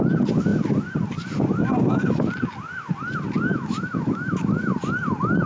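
Siren sounding in a fast yelp: a high tone that jumps up and sweeps down about three times a second, keeping a steady pace. Low rumbling noise comes and goes underneath.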